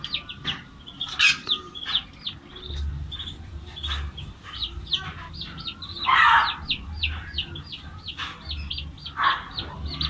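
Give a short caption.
Ducklings peeping: a steady stream of short, high peeps while they feed. A few louder calls stand out.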